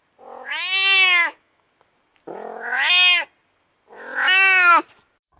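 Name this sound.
animals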